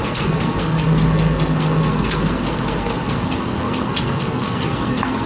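Anna's hummingbird giving sharp single chip notes, four clear ones about two seconds apart, with fainter ticks in between, over a steady background hiss.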